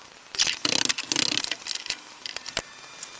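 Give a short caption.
Scattered light clicks and knocks of wooden pieces being handled.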